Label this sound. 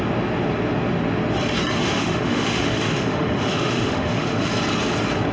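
concrete trowel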